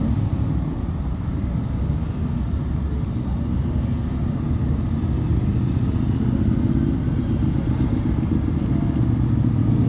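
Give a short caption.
Motorcycle engines.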